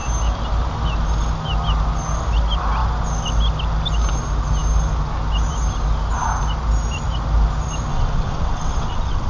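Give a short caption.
Silkie chicks calling now and then with short peeps and soft clucks while foraging, over a steady low rumble.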